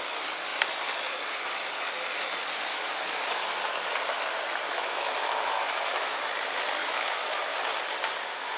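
HO scale model passenger train running past on its track: a steady mechanical whir and rattle of the locomotive's motor and gearing and the wheels on the rails, swelling a little as the cars go by.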